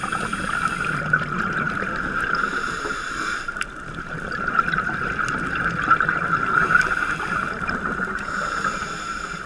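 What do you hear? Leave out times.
Scuba diving underwater: regulator breathing.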